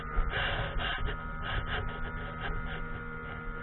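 Outboard motor of a small inflatable boat running at speed, a steady drone, with irregular gusts of rushing wind and water over it.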